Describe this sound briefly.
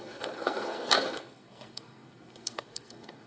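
Small plastic toys being handled on a floor: a scatter of light clicks and knocks.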